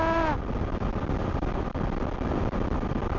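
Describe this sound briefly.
Steady wind and road noise while riding a Honda ADV 150 scooter.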